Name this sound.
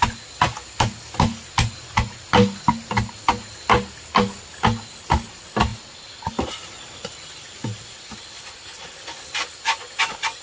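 knocking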